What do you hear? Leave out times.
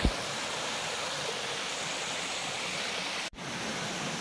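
Overflowing lake water pouring over a masonry spillway weir, a steady rushing of falling water.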